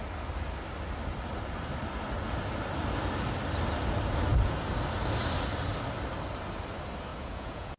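Surf washing and breaking over a rocky shore, a steady rushing hiss that swells about halfway through, with wind buffeting the microphone as a low rumble and one short low thump a little past halfway.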